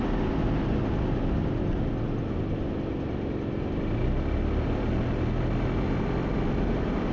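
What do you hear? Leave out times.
A car's engine running with road noise.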